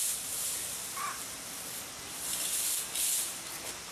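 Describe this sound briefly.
Dry dead grass being dragged and scraped across a lawn with a long-handled tool: a series of rustling swishes.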